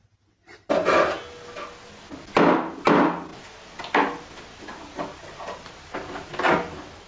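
Bench chisel cutting a joint in a wooden board: after a second of silence, a series of sharp wooden knocks as the blade is driven in, the two loudest close together early on, with quieter knocks and faint scraping cuts between.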